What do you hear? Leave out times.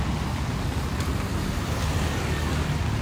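Wet-street ambience: a steady hiss of rain with road traffic passing.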